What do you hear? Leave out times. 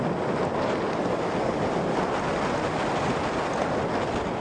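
Roller coaster train running at speed on its track, heard from the front seat: the wheels rumble and the air rushes past the microphone.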